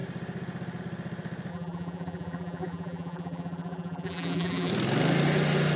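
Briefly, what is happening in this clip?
Logosol B751 PRO band sawmill's engine idling.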